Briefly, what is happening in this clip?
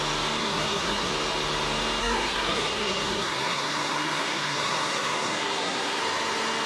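Pressure washer running steadily, a constant motor-and-pump hum with the hiss of its water jet as the lance sprays a steel roof.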